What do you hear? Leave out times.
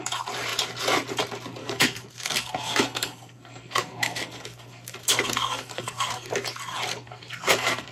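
Powdery frozen ice crunching as chunks are squeezed and crumbled in the hands, in a run of uneven crackly bursts with short pauses between.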